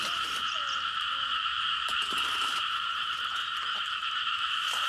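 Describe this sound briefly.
A continuous chorus of calling animals, a steady shrill drone with no break, with a few faint clicks.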